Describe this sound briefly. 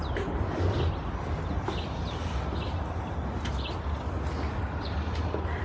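Birds chirping, short high calls scattered through, over a quiet low steady rumble of outdoor background.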